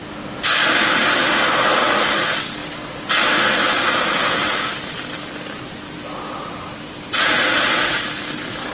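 Drops of distilled water hitting the hot stainless-steel top of a heated magnetic stirrer and hissing, three times. Each hiss starts suddenly and fades over a couple of seconds as the drops dance on a cushion of their own vapour (the Leidenfrost effect).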